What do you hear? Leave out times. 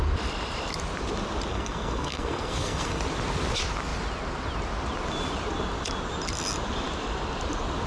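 Steady hiss of rain falling on a flowing river.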